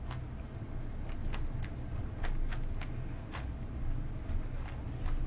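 3x3 speed cube being turned by hand: quick, irregular plastic clicks as its layers are twisted, with little gaps between.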